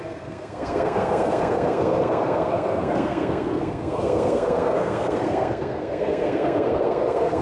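A congregation reading a psalm verse aloud together in a responsive reading. Many voices blend into one even murmur from about a second in.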